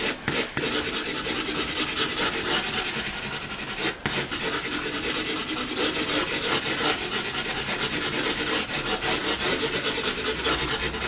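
Pastel pencil scratching across textured pastel paper in quick, short strokes as foreground grass is drawn in, with a brief pause about four seconds in.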